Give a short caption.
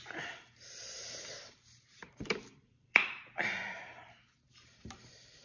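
Handling noises at the table: sharp clicks and one loud knock as a plastic drink bottle is capped and put down, and gloved hands working in a foil tray of food, with two short stretches of rustling hiss.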